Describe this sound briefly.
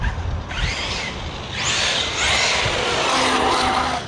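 Castle 1717 sensored brushless motor of a 6S Arrma Krajave EXB RC car whining as it accelerates, with tyre hiss on the wet road.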